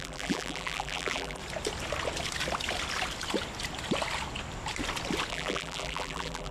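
Shallow stream water running, with scattered small splashes and plops as a hooked brown trout thrashes at the surface close by.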